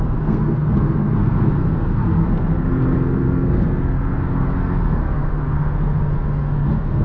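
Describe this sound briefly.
Porsche 718 Boxster's turbocharged flat-four engine cruising at freeway speed, a steady drone over tyre and wind noise, with the engine note rising briefly a few times.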